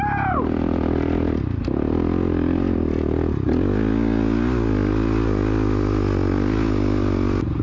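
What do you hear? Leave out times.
Dirt bike engine running hard, its pitch rising and falling again and again as it revs.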